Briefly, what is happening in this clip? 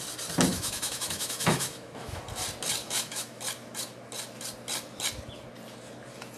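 A brush scrubbing the solder side of a TV power-supply circuit board wet with cleaning product, in quick back-and-forth strokes.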